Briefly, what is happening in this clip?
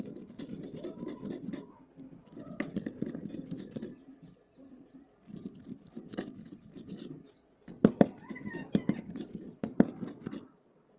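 Slate pencils being crushed and ground under a hand-held stone on a concrete floor: gritty crunching and scraping in repeated bouts, with clusters of sharp cracks as the sticks snap.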